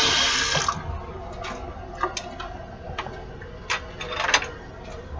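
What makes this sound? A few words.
water tap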